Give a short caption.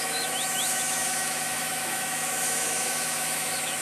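Concrete mixer truck's diesel engine running steadily as the drum discharges concrete down the chute.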